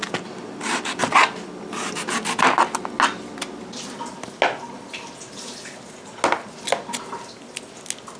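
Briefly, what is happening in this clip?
A small kitchen knife scraping and cutting the tough skin off pieces of breadnut (catahar) while peeling by hand: irregular scrapes and sharp clicks.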